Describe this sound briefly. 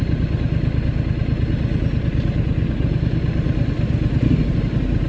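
Triumph Scrambler 900's parallel-twin engine running at low, steady revs as the motorcycle rolls slowly in traffic.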